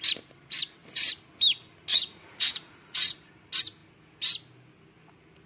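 A duckling hatching from a balut egg, peeping loudly from inside its cracked shell: a run of about nine short, high peeps, roughly two a second.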